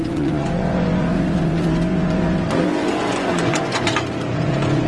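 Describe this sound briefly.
Off-road dune buggy engine running under load as it drives a rough, muddy trail, heard from inside the open cab.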